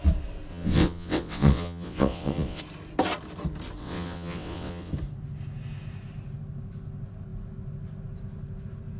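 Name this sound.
knocks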